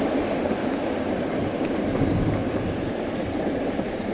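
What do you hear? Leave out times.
SU42 diesel locomotive pulling a train of passenger coaches away along the station track: engine running and coaches rolling on the rails, slowly fading as they move off.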